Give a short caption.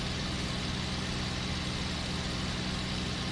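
P-51 Mustang's V-12 piston engine running steadily in formation flight, heard from the cockpit, with a constant hiss of rushing air over it.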